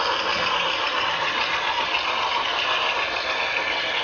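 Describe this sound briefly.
HO-scale model train running past on the layout.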